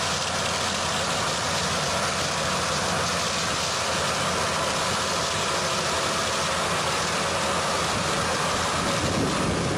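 Garford Victor four-row sugar beet harvester working: a steady engine with a loud, even rush of machinery noise over it, changing near the end.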